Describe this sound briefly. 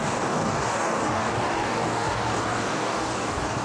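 Steady outdoor rushing noise, like wind on the microphone.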